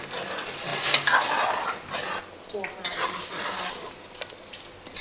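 Metal ladle stirring in an aluminium pot of thick soup, scraping and clinking against the pot's sides in scattered knocks, with a hiss strongest about a second in.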